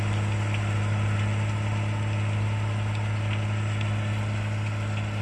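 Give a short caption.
JCB Fastrac 3230 tractor engine running steadily as a low drone while pulling a rotary tiller through the soil.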